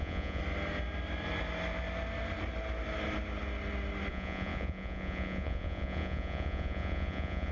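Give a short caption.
1965 Ginetta G4's engine at racing speed, heard from on board.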